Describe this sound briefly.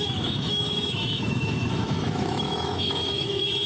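Many motorcycles and scooters running together at crawling speed, their engines blending into one dense, steady mix, with a steady high tone held over them through most of it.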